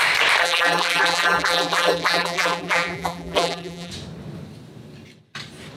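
Small audience applauding: dense clapping that thins to a few separate last claps about three and a half seconds in, then dies away.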